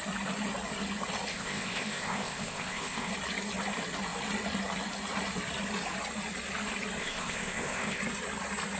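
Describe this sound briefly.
Shallow forest stream trickling and splashing over stones and leaf litter in a steady rush.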